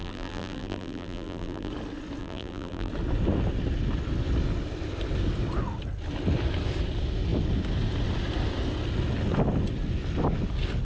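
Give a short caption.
Specialized Rockhopper mountain bike ridden over a rough dirt trail: tyres rolling and crunching, with the bike clattering and knocking over bumps, and wind rushing over the microphone.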